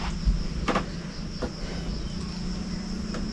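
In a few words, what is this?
pouring water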